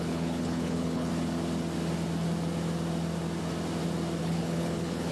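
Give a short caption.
Piston engine and propeller of a single-engine light airplane droning steadily at an even pitch, heard from inside the cockpit.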